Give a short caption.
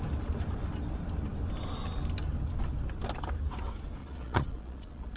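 A car's engine and road noise, a steady low rumble heard from inside the cabin, as the car creeps along slowly. A few sharp clicks stand out.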